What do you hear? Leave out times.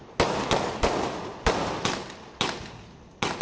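Multi-shot fireworks cake firing air burst shells in quick succession.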